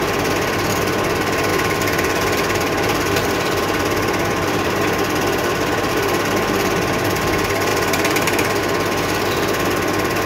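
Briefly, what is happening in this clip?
Home-movie reel film projector running, its film-advance mechanism giving a steady, fast mechanical clatter as the silent film plays.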